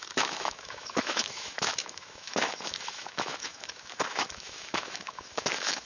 Harter Fell, Penrith, UK - Walking up Harter Fell
England, United Kingdom